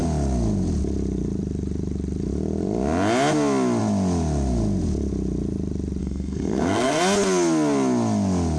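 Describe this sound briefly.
Benelli 302R's 300 cc parallel-twin engine running through a replica Akrapovic slip-on muffler: idling steadily.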